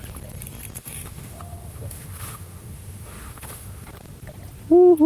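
A man's voice, loud and close, gives two short hooting exclamations in quick succession about five seconds in, each falling in pitch. A fainter falling note comes a few seconds earlier, over a low steady background rumble.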